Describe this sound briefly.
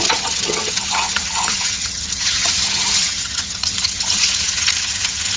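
Semolina-coated croaker fish sizzling in coconut oil on a flat tawa, with scattered clicks and scrapes of a metal spatula as the pieces are turned over.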